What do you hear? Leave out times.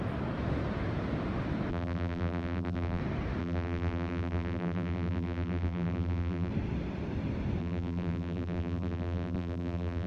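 Steady wind blowing across the microphone, with ocean surf washing in the distance behind it.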